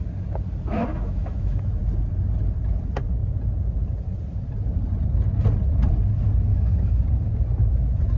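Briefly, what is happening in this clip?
Steady low rumble of a moving vehicle heard from inside the cabin: engine and tyre road noise, with a few faint clicks.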